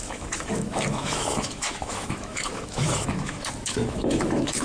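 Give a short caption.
Two people eating water-soaked rice (panta bhat) with their hands: wet squishing as they mix rice, mashed potato and fried egg on plates, with chewing and mouth smacks. Irregular short sharp clicks and smacks.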